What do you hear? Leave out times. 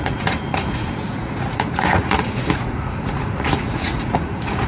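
Chopsticks stirring a moist mix of grated sweet potato in a bowl.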